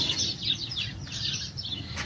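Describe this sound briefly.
Small birds chirping: a quick, continual run of short, high, falling chirps, over a faint steady low background noise.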